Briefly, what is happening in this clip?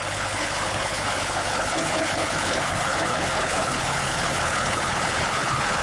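Kubota M6040 tractor's four-cylinder diesel engine running steadily under load while pulling a disc plough through dry soil.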